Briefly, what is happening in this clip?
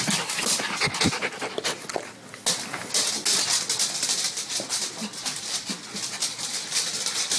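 Small dogs, a chihuahua and dachshunds, panting.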